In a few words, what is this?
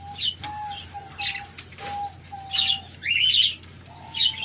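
birds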